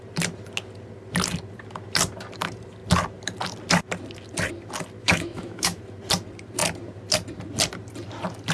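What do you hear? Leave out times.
Hands squeezing and pressing slime.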